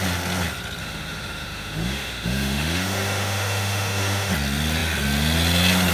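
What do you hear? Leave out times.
Arctic Cat Kitty Cat youth snowmobile's small engine running.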